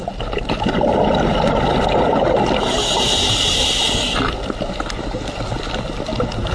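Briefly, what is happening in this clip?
Underwater ambient noise.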